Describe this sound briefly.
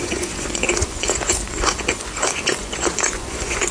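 Close-miked chewing of a mouthful of salmon-topped Philadelphia sushi roll: a steady run of small, irregular wet clicks and soft crunches.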